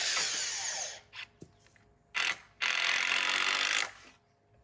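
Power drill running in bursts against the wooden fence rails: a run that stops about a second in, a short burst at about two and a half seconds, then a longer run of about a second.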